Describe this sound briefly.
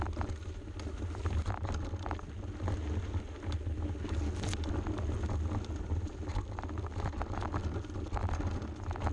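Mountain bike running fast down a rough dirt single track: a heavy wind rumble on the microphone, with a steady stream of knocks and rattles from the bike over bumps and roots.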